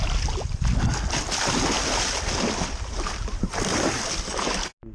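A big fish thrashing in a landing net at the water's surface, splashing and churning the water in irregular surges; it cuts off abruptly near the end.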